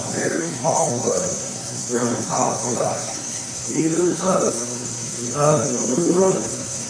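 A man reading a Bible passage aloud, indistinct, with short pauses between phrases. A steady high-pitched hiss with a fast, regular pulsing runs underneath.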